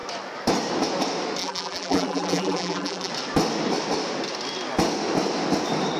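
School marching band (band melam) playing drums and cymbals: a dense stream of rapid drum strokes with a bright cymbal wash, and a heavier stroke about every second and a half.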